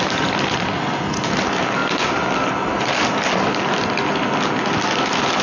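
Clear plastic wrap crinkling and crackling in irregular little snaps over a steady hiss, around a roll-packed foam mattress as it expands and is handled.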